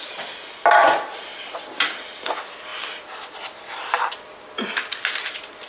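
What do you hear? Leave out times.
Metal sheet pan and parchment paper being handled on a kitchen counter and wooden cutting board.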